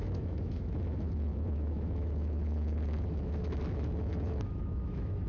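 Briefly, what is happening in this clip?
Airbus A320 cabin noise in flight: a loud, steady engine drone with a low rumble and a few steady whining tones.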